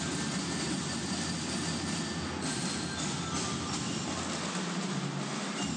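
School drum and lyre corps playing loudly: massed drums with bell-lyres.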